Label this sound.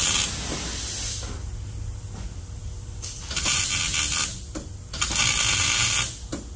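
MIG welder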